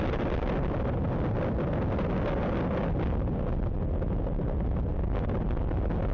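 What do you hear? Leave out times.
Loud, steady wind rush buffeting an onboard microphone, mixed with the running rumble of a Vekoma roller coaster train at speed through its turns.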